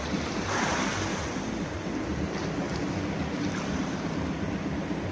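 Small sea waves washing in at the shoreline as a steady surf hiss, with one wash swelling about a second in. Wind noise rumbles on the microphone underneath.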